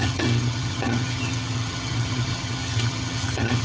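A metal spoon clinking against the rim of a cooking pot in a few sharp taps, in quick pairs near the start, about a second in and near the end, over a steady low hum.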